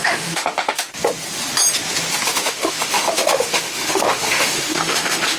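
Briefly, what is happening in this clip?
A small metal hand tool scraping and clinking against freshly set concrete in quick, irregular strokes, as formwork and rough edges are cleaned off a cast concrete countertop.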